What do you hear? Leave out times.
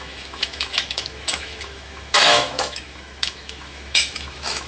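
Hand ratchet with a 14 mm socket clicking as brake caliper bolts are backed out, broken by a few sharp metal clanks of tools.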